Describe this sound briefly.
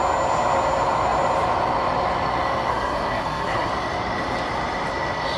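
Radio-controlled hydraulic construction models' electric motors and hydraulic pumps running, a steady whine over a rough hum.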